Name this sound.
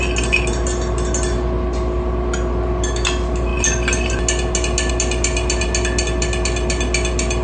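spoon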